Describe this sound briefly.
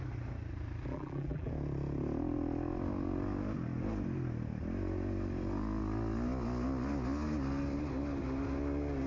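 KTM 250 SX-F four-stroke single-cylinder motocross engine heard on board while riding, revving up and down with the throttle.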